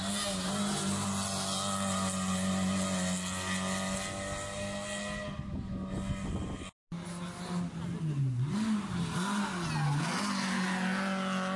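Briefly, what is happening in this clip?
Rally car engines revving hard on a hill-climb run, held at high revs.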